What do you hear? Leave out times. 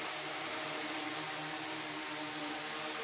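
X8 octocopter's eight electric motors and propellers buzzing steadily as it hovers, a stack of low tones that waver slightly in pitch as the flight controller corrects, with a high whine above them.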